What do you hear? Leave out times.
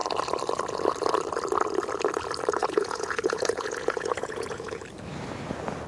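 Hot water being poured into a cup for herb tea.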